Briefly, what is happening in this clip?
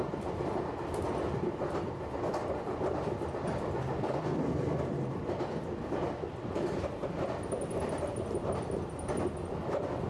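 Meitetsu 6800-series electric train running along the track: a steady rumble of wheels on rail with irregular clicking over the rail joints.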